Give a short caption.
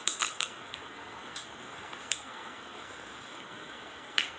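Cooked crab shell cracking as a claw is bitten.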